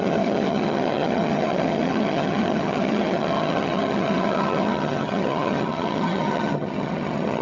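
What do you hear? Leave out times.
Berlin S-Bahn electric multiple unit running past on the rails.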